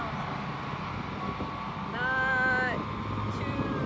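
Ferris zero-turn mower's engine running steadily as the mower cuts across a steep grass slope. A brief drawn-out voice sound is heard about two seconds in.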